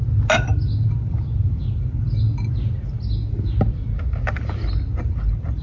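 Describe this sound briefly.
Scattered knocks and clinks of dishes and a plastic pickle jar being handled.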